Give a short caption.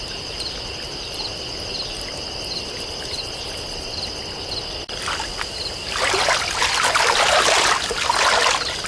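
Outdoor water ambience.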